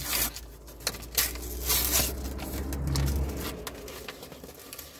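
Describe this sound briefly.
A paper envelope being torn open, with paper crinkling.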